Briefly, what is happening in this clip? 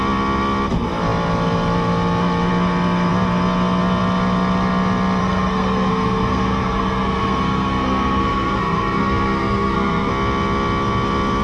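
Koenigsegg Agera RS twin-turbo V8 at full throttle from a standing start, heard from inside the cabin. The engine note rises through each gear.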